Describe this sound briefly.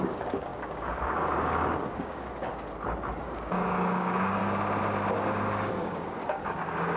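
Dump truck's diesel engine running under load to work the tipper hoist, its speed stepping up and down several times, while stones and rubble slide out of the raised bed.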